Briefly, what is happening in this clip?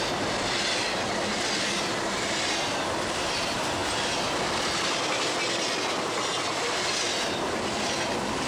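Double-stack intermodal train's well cars rolling past at speed: a dense, steady rumble of steel wheels on rail with a rhythmic clickety-clack.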